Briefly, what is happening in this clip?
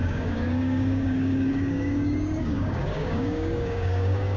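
Drift car's engine revving hard, heard from inside the cockpit.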